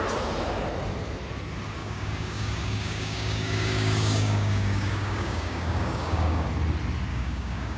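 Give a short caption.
Road traffic: cars and trucks passing close by one after another, each swelling and fading, over a steady low rumble.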